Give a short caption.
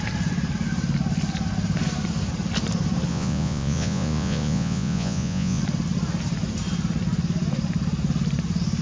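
A small engine running at a steady low hum, with light scattered clicks over it.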